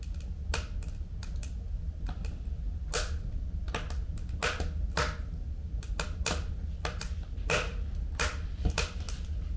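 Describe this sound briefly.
Fire crackling in a fireplace: irregular sharp pops and snaps, a few of them much louder, over a low steady rumble.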